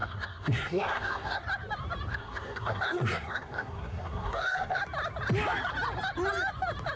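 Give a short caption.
Crowd laughter, many voices laughing and snickering at once.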